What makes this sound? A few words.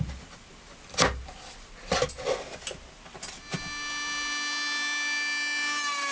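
electric planer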